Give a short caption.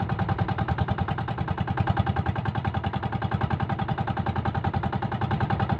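Small engine of a motorized outrigger fishing boat (bangka) running steadily at trolling speed, with a fast, even firing beat.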